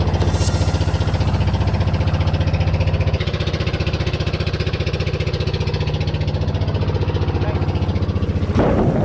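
Boat engine running steadily with a low, pulsing hum that drops a little about three seconds in. Near the end a rushing noise of wind and spray joins it.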